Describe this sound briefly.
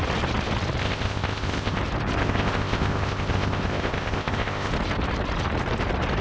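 Bücker Jungmann biplane's piston engine and propeller running steadily while it rolls along the runway, with heavy wind buffeting on the microphone.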